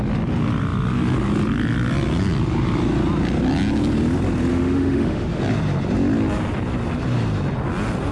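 KTM motocross bike's engine running hard during a race, its pitch rising and falling over and over as the rider rolls on and off the throttle and shifts.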